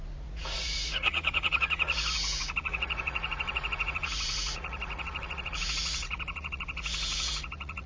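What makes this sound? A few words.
barn owl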